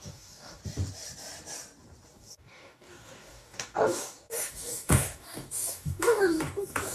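A boy grunting and crying out with effort in short sliding vocal sounds as he wrestles with his own hand, the loudest near the end, with a few thumps against a wooden desk.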